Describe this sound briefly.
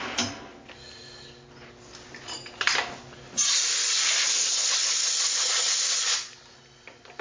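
Milling machine running with an end mill cutting a set-screw flat in a metal sleeve.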